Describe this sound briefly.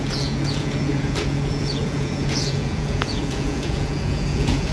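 Train at a station.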